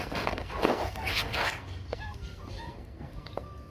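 Water sloshing and splashing as a plastic bowl is rinsed and lifted out of a bucket, followed by several short, high puppy whimpers about one and a half seconds in.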